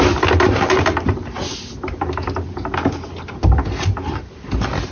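Aluminium rod sliding through the holes of a plastic brooder's panels: light clicking and scraping of metal on plastic, with a sharp knock about a third of the way through and another near the end.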